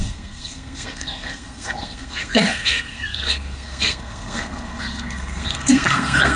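Irish wolfhound puppy digging in loose soil: irregular scraping of paws in the dirt and the dog's breathing as it works its head down into the hole. The scrapes grow busier partway through and again near the end.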